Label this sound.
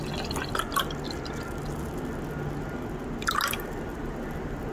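pouring water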